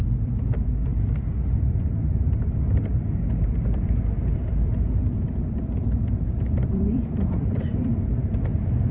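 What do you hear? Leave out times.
City bus driving, heard from on board: a steady low drive and road rumble with small rattles and knocks.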